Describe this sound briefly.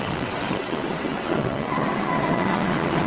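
Steady wind noise on the microphone over the wash of the sea and ship background.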